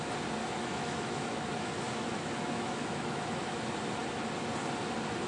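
Steady drone of factory machinery with a constant mid-pitched whine running through it.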